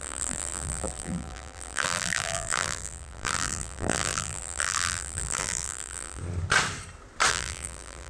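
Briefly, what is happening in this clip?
Golok (machete) chopping bamboo.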